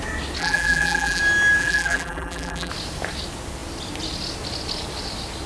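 A rooster crowing once, faint and distant, beginning about half a second in and held for about two seconds. Faint high chirps of small birds come and go around it.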